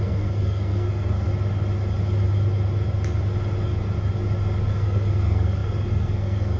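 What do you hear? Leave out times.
Fujitec high-speed elevator car in motion, heard from inside the car: a steady low rumble of ride noise.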